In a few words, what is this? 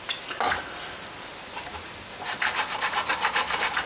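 reed sanding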